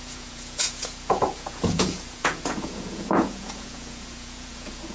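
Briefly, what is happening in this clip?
Green painter's tape being pulled off the roll and torn.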